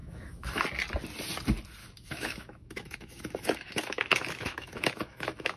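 A small packaging pouch, a diamond-painting tool kit, being torn open and handled: crinkling and tearing that starts about half a second in, breaks off briefly, then goes on as a run of sharp crinkles and clicks.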